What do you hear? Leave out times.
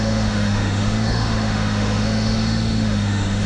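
Kubota BX1880 compact tractor's three-cylinder diesel engine running at a steady speed as the tractor drives along, with a steady high whine above it.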